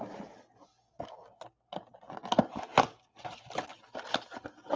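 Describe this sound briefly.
Cardboard trading-card boxes being torn open and shifted about on a table, and the foil card packs inside pulled out and set down. The result is an irregular run of tearing, scraping and crinkling noises, broken by short pauses.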